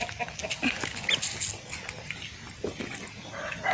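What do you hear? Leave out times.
Chickens calling.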